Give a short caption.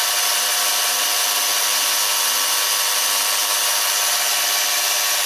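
Milling machine spindle driving a small twist drill into a Stuart D10 steam-engine cylinder casting, boring the oblique port hole through into the scallop pocket.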